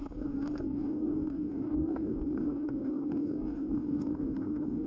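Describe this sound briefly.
Steady, loud rumble of wind and road noise picked up by a bicycle-mounted camera while riding, with a constant low drone and no break in it.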